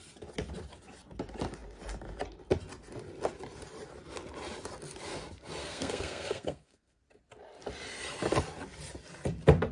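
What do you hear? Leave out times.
Cardboard packaging being handled and slit open with a screwdriver: scraping and tearing at the box's seal, with rustling and crinkling of cardboard and paper.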